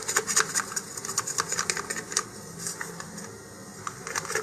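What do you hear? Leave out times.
A rod tamping plasticine clay nose weight down inside a hollow model rocket nose cone.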